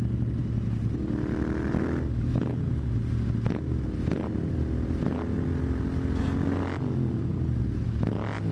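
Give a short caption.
Motorcycle engine revving again and again, its pitch climbing and falling with each blip of the throttle.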